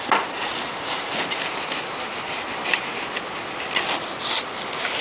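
Handling noise as an iPhone 3GS is picked up and held to the camera: one sharp knock about a third of a second in, then a few faint clicks and taps.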